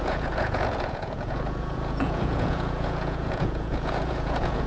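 Motor scooter engine running at low speed over a rough, rocky dirt track, with scattered knocks and rattles from the bumps. The engine drone eases off briefly about a second in, then picks up again.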